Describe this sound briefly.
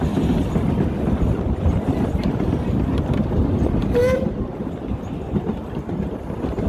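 Puffing Billy narrow-gauge train carriage rumbling and clattering steadily over the rails.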